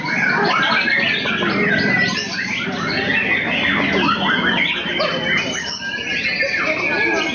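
White-rumped shamas (murai batu) singing in a songbird contest, several birds' whistled and chattering phrases overlapping, with one long, slightly falling whistle through the second half. People's voices are mixed in underneath.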